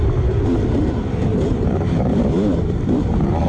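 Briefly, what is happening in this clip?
Sherco 300 SE-R two-stroke dirt bike engine heard up close from on the bike, revving up and down over and over as it accelerates and shifts around a motocross track.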